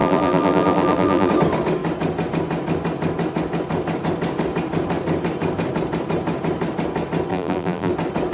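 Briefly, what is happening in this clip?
CNY E900 computerized embroidery machine stitching a test design: a rapid, steady needle clatter.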